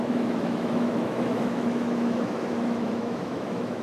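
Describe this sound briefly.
Triple 300 hp Mercury outboards on a Boston Whaler 350 Realm running hard through rough water.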